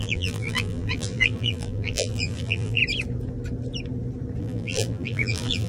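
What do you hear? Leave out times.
Young chickens peeping and chirping in many short calls close to the microphone, with scattered clicks and taps as they peck at and brush against the phone. A steady low hum runs underneath.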